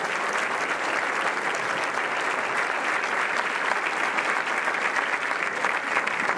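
A large audience applauding, many hands clapping steadily.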